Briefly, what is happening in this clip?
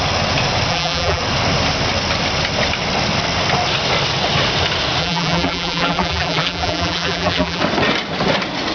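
Electric trolley car rolling past on the track.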